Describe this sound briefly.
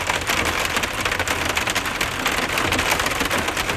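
Steady rain falling on a truck's roof, heard from inside: a dense, even patter of drops, with a couple of heavier knocks.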